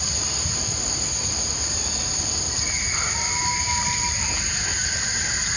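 Insects droning steadily in a continuous high-pitched buzz, with a few faint, thin whistled tones coming in about halfway through.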